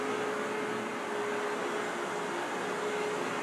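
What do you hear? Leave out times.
Hoover WindTunnel vacuum cleaner running steadily: a continuous motor whine over a rushing hiss.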